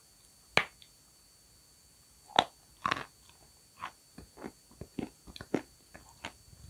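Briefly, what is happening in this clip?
Close-miked biting and chewing of lumps of Sevryukovo chalk.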